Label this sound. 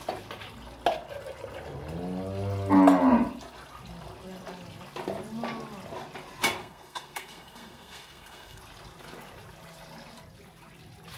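cow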